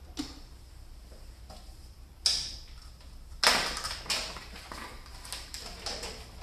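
Handling noise as alligator-clip test leads are unclipped from the cabinet wiring and moved. A few sharp clicks and rustles sound over a quiet room, the loudest about three and a half seconds in.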